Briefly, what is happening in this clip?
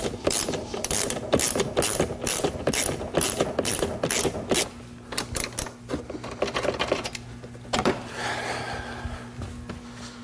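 Hand ratchet wrench with a long extension clicking as it tightens the bumper bolts. A few single clicks come first.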